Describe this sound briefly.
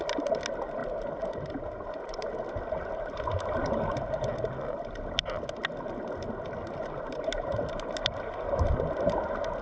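Water gurgling and sloshing against the camera.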